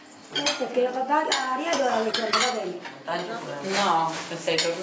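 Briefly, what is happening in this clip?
Cutlery clicking and scraping on plates during a meal.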